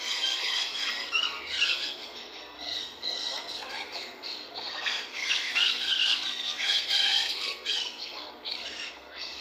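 A flock of parrots in an aviary squawking and screeching, a dense, unbroken chorus of short, high calls overlapping one another.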